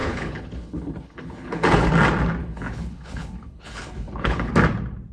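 Doors in a mine tunnel being pushed open and swinging shut, with a sharp knock about four and a half seconds in.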